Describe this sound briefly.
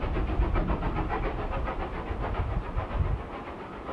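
Strong wind buffeting the microphone with a heavy low rumble, over the rushing sound of a steam train working in the distance.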